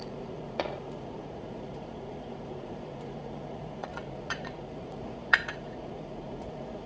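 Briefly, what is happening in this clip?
Metal injection mold plates and fittings clinking and knocking as the mold is handled and opened.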